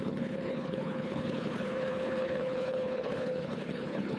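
Small engine running steadily at a constant speed, with an even rumble and a held tone.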